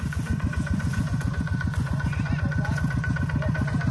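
Two-wheel walking tractor's engine running steadily, a rapid even chugging with a steady high whine over it.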